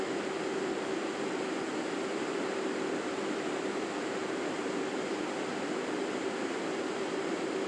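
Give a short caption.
Subway train standing at the platform with its doors open, its onboard equipment running in a steady loud hum with one constant drone.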